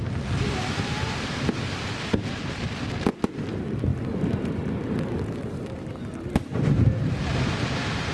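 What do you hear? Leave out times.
Aerial firework shells bursting in a starmine barrage.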